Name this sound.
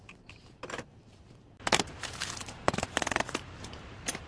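plastic wrap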